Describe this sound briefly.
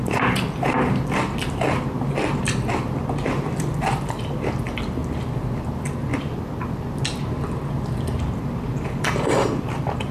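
Close-up chewing and mouth sounds of someone eating curry and rice.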